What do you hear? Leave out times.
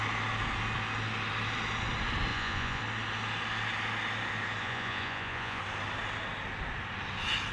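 Caterpillar 140G motor grader's diesel engine running steadily as it grades a crushed-rock road base, growing slowly fainter as the machine moves away.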